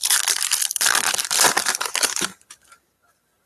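Crinkly wrapper of a trading card pack being torn open and crumpled, a dense crackling that stops suddenly about two and a half seconds in.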